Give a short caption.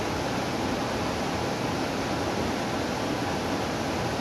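Small waterfall pouring over a rock ledge into a pool, a steady rush of falling water without a break.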